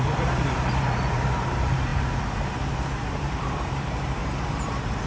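Steady low engine hum, like a vehicle idling, with a constant low drone throughout.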